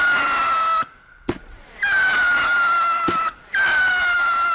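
Whistling fireworks shooting up one after another: three long, shrill whistles, each falling slightly in pitch, with a couple of short sharp pops between them.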